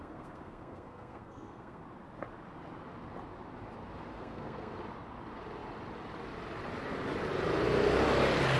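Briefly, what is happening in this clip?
Street traffic: cars passing one after another over a steady background hum.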